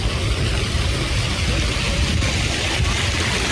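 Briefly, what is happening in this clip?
Water jets of a floor-level splash fountain falling onto paving and drain grates.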